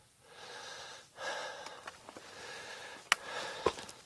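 A person breathing close to the microphone, with two sharp clicks, about three seconds in and just before the end.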